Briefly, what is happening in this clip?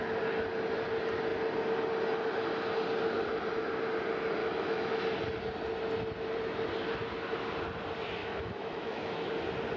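Boeing 737-400's CFM56 turbofan engines running as the jet rolls along the runway: a steady jet rush with one steady mid-pitched tone over it.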